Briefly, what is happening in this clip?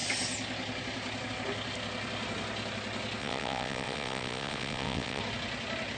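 Military light truck's engine running at low speed as it pulls a trailer.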